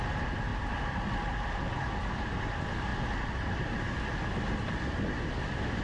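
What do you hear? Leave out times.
Road bike descending fast: steady wind rush over the action camera's microphone, with a constant rolling hum from the tyres on asphalt.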